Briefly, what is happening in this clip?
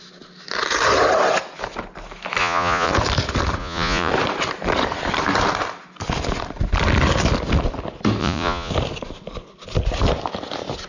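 A heavy kraft-paper mailer envelope crinkling and rustling loudly in uneven surges as it is handled and worked open by hand, beginning after a short quieter moment.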